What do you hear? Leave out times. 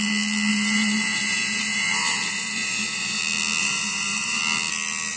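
Electric welding arc buzzing and hissing steadily on an aluminium VW AP cylinder head, sealing the last corroded gallery with weld.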